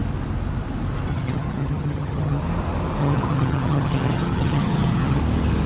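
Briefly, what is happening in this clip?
City street traffic.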